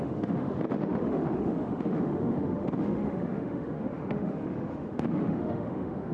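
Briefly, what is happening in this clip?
Aerial fireworks going off, with sharp pops and cracks now and then over a loud, steady rushing rumble.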